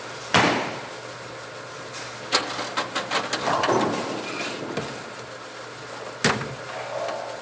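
Bowling alley ambience: a steady machine hum with sharp knocks and clatters of balls and pins. The loudest knock comes about half a second in, a run of quick clicks and a rattle follows around the middle, and another sharp knock comes near the end.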